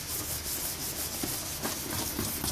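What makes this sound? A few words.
paintbrush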